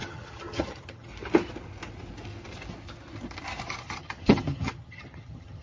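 Reeves' turtles shifting on top of one another, their shells and claws giving scattered light taps and scrapes. The loudest tap comes about four and a half seconds in.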